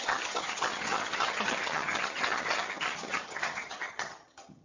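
Small audience applauding, the clapping starting at once and dying away about four seconds in.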